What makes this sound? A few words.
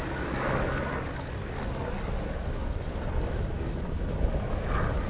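jet engine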